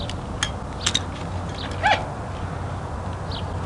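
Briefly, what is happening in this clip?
Scattered sharp metal clicks and knocks as the U-bolt on a well casing is loosened and a hand pump's drop pipe is worked down through the well head.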